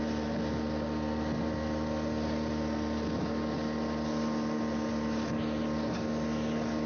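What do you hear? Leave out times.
A motorboat's engine running steadily at cruising speed, holding an even pitch under the rush of water and spray along the hull.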